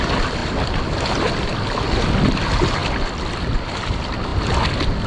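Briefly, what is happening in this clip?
Wind buffeting the microphone over water lapping and rippling around a kayak, a steady noise with small crackles throughout.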